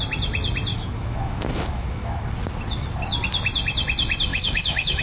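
A bird calling in a rapid, even series of short, high, falling chirps, about five a second. The series breaks off after about a second and starts again a little past the middle. Two sharp clicks sound in the gap.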